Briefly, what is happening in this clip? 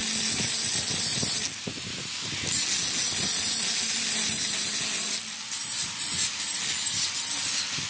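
Power grinder working the steel of an old bearing: a steady, hissy grind with faint motor hum, easing off briefly several times as the tool is lifted from the metal.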